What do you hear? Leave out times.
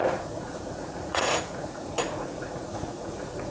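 Metal kitchenware handled on a counter.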